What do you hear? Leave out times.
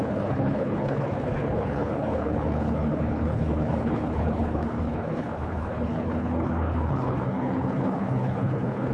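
Diesel commuter train running steadily, a low engine drone with tones that step up and down.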